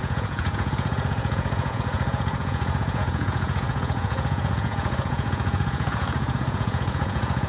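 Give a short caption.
Small engine driving a mini baler, running steadily as it presses cedar shavings into bales, with a few faint clicks.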